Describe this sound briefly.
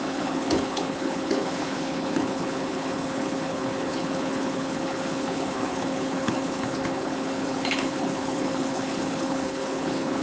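A pancake frying softly in a nonstick pan over a steady hum, with a few light taps of a nylon spatula on the pan.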